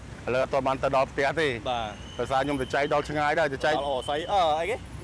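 A man talking, conversational speech in Khmer, over a low steady hum of traffic.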